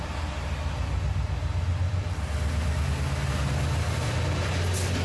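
A Class 68 diesel locomotive hauling loaded container wagons passes close by: a deep engine drone and wheel rumble build as it approaches and stay loud as it goes past. A single sharp click comes near the end.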